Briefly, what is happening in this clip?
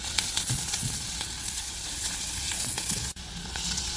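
Chopped onion sizzling in oil in a pot, stirred with a silicone spatula that scrapes the pan.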